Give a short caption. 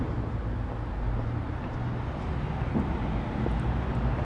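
City street traffic.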